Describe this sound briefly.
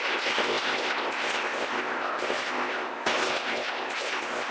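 Dense, continuous crackle and rumble like sustained heavy gunfire.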